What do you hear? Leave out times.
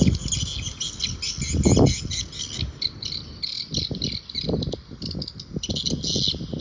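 Wind gusting on the microphone in loud, uneven rumbles, over a continuous dense high chirping from small birds.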